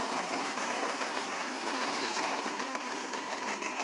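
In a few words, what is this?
sprint car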